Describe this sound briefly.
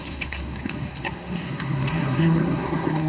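A baby macaque eating pulp from a squeezed orange half, with soft wet chewing and small smacking clicks.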